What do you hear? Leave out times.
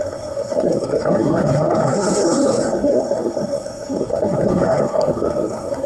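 Scuba diver breathing through a regulator underwater: exhaled bubbles rush out in three long surges, and short hisses of inhaling come through the regulator. A steady hum runs underneath.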